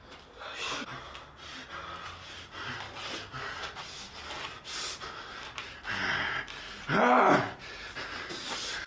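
A person breathing hard in quick, ragged gasps through clenched teeth, with one loud strained cry about seven seconds in.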